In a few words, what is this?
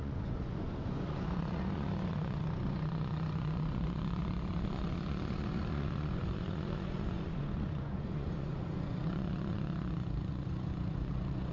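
vehicle engine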